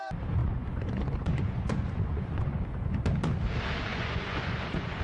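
Fireworks display: shells bursting in a continuous crackling rumble, with several sharp bangs standing out. It begins abruptly right after a shout.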